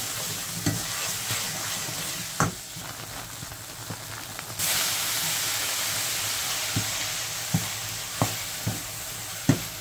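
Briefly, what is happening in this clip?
Food sizzling and frying in a black wok over a wood fire, with a metal utensil knocking and scraping against the wok as it is stirred.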